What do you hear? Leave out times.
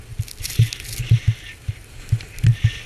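Sliding fast through deep powder snow: a hiss of snow under the rider, rising and falling with the turns, over irregular low thumps and knocks of wind and bumps on a helmet-mounted camera.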